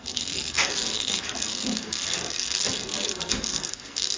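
A hand-held wheel glass cutter scoring a sheet of stained glass along a glass template, a steady, scratchy high hiss lasting about three and a half seconds. The score is the line of weakness along which the glass will then be broken.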